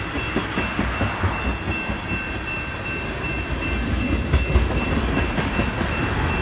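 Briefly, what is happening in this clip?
Mixed freight train's cars rolling past a grade crossing: a steady low rumble of wheels with clacking over the rail joints and crossing. A grade-crossing bell rings steadily over it.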